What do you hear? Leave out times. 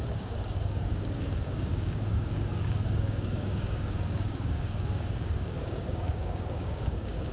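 Steady rain falling, an even hiss over a constant deep rumble, with a few brief louder spatters.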